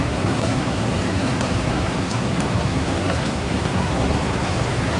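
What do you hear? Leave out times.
Steady, even rain-like hiss with scattered faint ticks, like drops landing.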